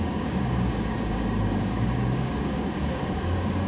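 A car's engine and road noise heard from inside the cabin as it drives slowly, a steady low hum.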